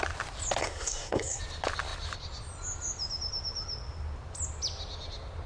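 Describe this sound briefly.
Woodland ambience: small birds calling with quick falling chirps and a short rapid trill, over a low steady rumble of wind.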